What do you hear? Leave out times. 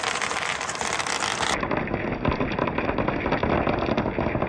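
A crowd of glass marbles rolling through a long clear plastic pipe and tumbling out onto wooden slopes, a dense continuous clatter of clicks.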